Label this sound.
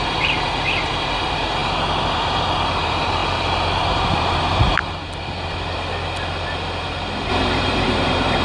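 hum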